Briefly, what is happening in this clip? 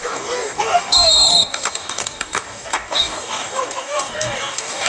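Football players and coaches shouting outdoors.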